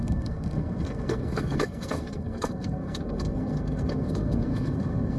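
Car interior on a slow drive: a steady low rumble of engine and tyres, with a scatter of small metallic clicks and rattles in the first half.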